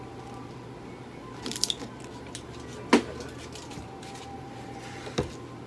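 Steady low room hum with a few sharp clicks and knocks from equipment handled at a stainless steel exam table: a short clatter under two seconds in, the loudest click about three seconds in, and a smaller one near the end.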